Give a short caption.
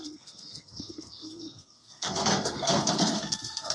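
Pigeons on a corrugated metal roof.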